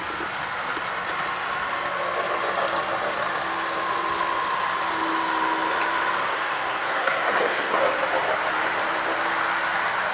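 Märklin model diesel locomotive with a three-pole motor running along the track with its coaches: a steady motor whine over the rattle of the wheels on the rails, getting a little louder in the middle as it passes close by.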